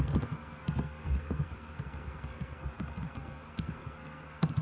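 Typing on a computer keyboard: uneven runs of key clicks with short pauses, a quick flurry near the start and another burst near the end.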